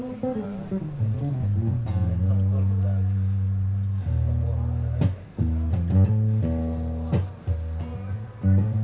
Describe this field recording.
evening at china shop (Čajnašop), the vitual center of polenta festival, Frenk and Matthej rehearsing.